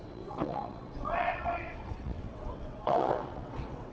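Padel rally: sharp hits of the ball, a lighter one about half a second in and a louder one about three seconds in, with a brief voice in between.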